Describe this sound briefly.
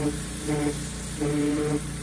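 Pressure washer running steadily while it sprays a wheel, its drone swelling in about six short surges.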